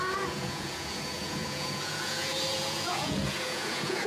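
Vacuum cleaner running steadily with a faint high whine, its hose held to a little girl's hair.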